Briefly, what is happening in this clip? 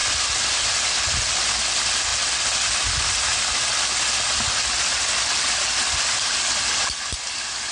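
Chicken pieces deep-frying in a pot of hot oil.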